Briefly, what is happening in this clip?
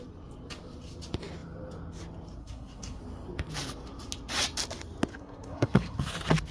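Rope hauling of a blanket-wrapped fridge.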